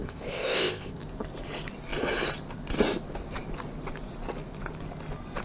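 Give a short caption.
Close-miked chewing and biting of soft braised pork belly: a run of wet mouth clicks and smacks.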